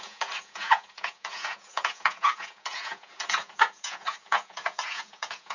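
Metal spatula scraping against the inside of an aluminium pot, stirring raw rice and lentils into the masala in quick, repeated strokes, several each second.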